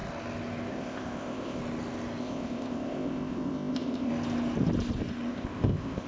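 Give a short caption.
Airbus A320's CFM56 jet engines running at low power, a steady hum, as the airliner rolls along the runway after landing.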